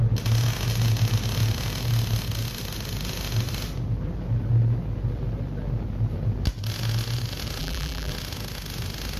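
MIG welding arc hissing and crackling in two runs of about three and a half seconds each, with a short break between, as steel eye-bolt studs are welded onto a steel post. A steady hum from the welding machine runs underneath.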